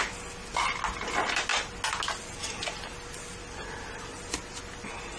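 A handful of light clicks and taps as a small opened AC adapter, with its transformer and cord, is handled and set down on a workbench, then near quiet with a faint steady hum.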